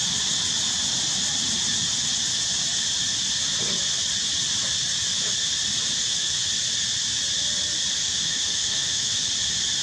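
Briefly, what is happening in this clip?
A steady, loud, high-pitched drone of insects chorusing without a break, with faint low sounds underneath.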